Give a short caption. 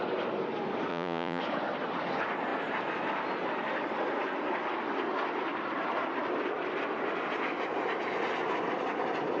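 BAE Hawk jet trainers flying over in formation, their jet engines making a steady, unbroken rushing noise.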